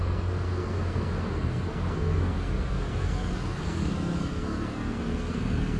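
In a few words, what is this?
FPV drone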